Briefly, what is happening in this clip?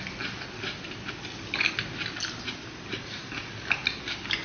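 A person chewing a mouthful of moist apple crumble close to the microphone.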